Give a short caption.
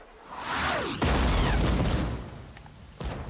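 Shell explosions from a fire mission that has just been called in.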